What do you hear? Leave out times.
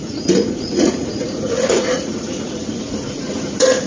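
A few light metallic clinks from a metal cooking pot and its lid being handled.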